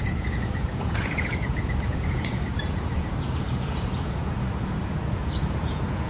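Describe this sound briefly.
Steady low outdoor rumble of distant road traffic.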